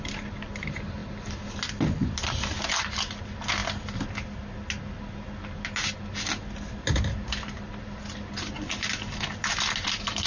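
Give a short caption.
Plastic parts bag crinkling and rustling as it is handled and cut open with a folding knife, with many sharp irregular clicks. Three dull knocks sound on the workbench.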